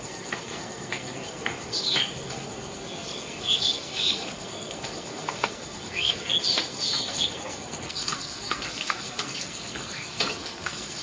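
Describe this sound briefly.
Outdoor rural ambience.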